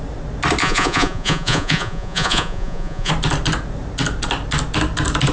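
Computer keyboard typing: several short runs of quick keystrokes with brief pauses between them.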